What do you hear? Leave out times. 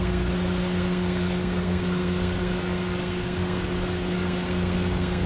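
Steady hiss with a constant low hum and no sound of the game: the noise floor of an old videotape recording.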